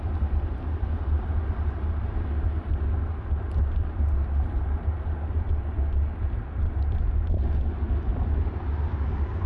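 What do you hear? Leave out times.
Steady low wind rumble buffeting a bike-mounted action camera's microphone while riding, over a hiss of road noise.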